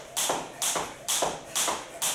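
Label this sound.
jump rope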